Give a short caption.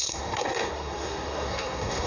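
Bench handling noises as tape shims are cut and placed on a wooden jig block.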